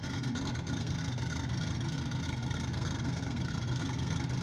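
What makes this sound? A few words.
car engine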